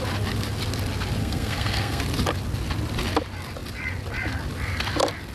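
Hands squeezing and crumbling a ball of gritty dried sand-cement: a grainy crunching rustle broken by a few sharp cracks as pieces snap off, the loudest in the second half.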